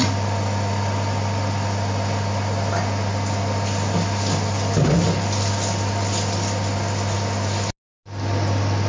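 A steady, fairly loud low mechanical hum with a brief soft knock about halfway through. The sound cuts out for a moment near the end and the hum then carries on.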